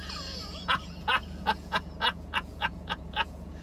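A man laughing under his breath: a run of about ten short, breathy chuckles in the second half, coming a little faster toward the end.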